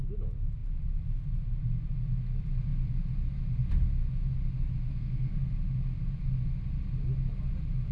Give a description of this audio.
Inside the airport transit bus. First bus sound while driving, then a stop ans some announcement outside and then another announcement while driving again. international city scapes - topographic field recordings and social ambiences